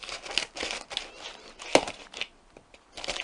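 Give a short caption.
Scissors snipping open a long parcel, the packaging crinkling and crackling irregularly.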